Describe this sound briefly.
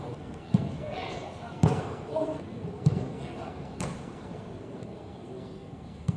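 Footballs being kicked on a grass pitch during a training drill.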